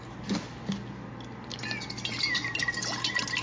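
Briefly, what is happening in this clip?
Kitchen preparation sounds. Clicks and rustles come first as a yogurt cup's lid is peeled off.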